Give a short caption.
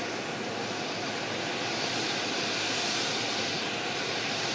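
Jet aircraft engines running, a steady rushing roar with a faint continuous whine.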